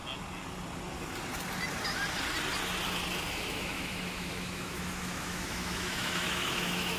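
Distant engine noise: a steady low hum under a rushing sound that slowly grows louder.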